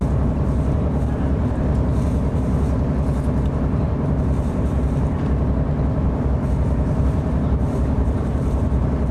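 Cruise boat's engine running steadily under way, a loud low drone with a hiss of water and air over it, heard from inside the cabin.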